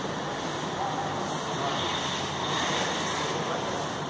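Steady urban traffic noise: a continuous, even hum of road traffic.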